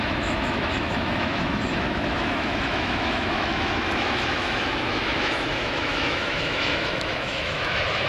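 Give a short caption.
Boeing 787 Dreamliner with GEnx-1B engines on final approach, gear down, passing low overhead: a loud, steady jet roar at approach power.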